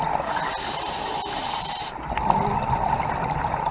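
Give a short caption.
Scuba diver breathing underwater through a regulator.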